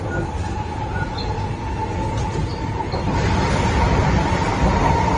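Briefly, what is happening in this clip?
Cabin of an SMRT C151C (Kawasaki & CRRC Sifang) MRT train running between stations: a steady low rumble of wheels on track with a thin whine that rises slowly.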